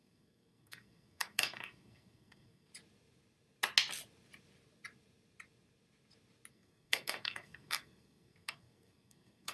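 Scissors cutting through cardboard, trimming excess strips: a scattered series of sharp snips and clicks in small clusters with pauses between them.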